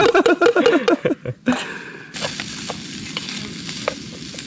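A second or so of a man's laughing voice. Then shredded chicken sizzles in a pan on a portable gas cartridge camping stove, with a steady hiss and occasional faint scrapes of a wooden spatula stirring it.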